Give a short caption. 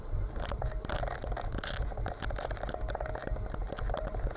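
Continuous crackling and scraping with many sharp clicks: a keychain camera rubbing and knocking along the inside of a 4-inch PVC well casing as it is lowered down the well on its line.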